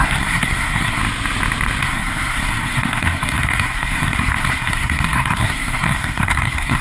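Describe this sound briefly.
Electric motor and propeller of a Skywalker FPV plane, heard from the onboard camera, running at a steady high whine.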